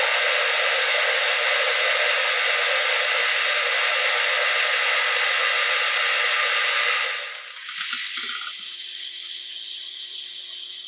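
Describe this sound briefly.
Electric hand mixer running at medium speed, its twin wire beaters whipping eggs and sugar in a glass bowl.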